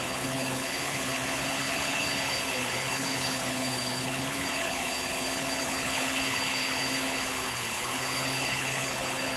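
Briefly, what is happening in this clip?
Hoover React Powered Reach upright vacuum running on carpet.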